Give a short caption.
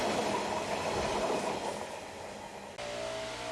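A freight train of rail-carrying flat wagons rolls past and away with a steady rumble.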